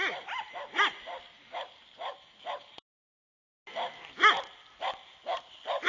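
A pack of dogs barking and yipping, with many short, sharp calls at different pitches, several a second and overlapping. The sound cuts out completely for just under a second about two and a half seconds in.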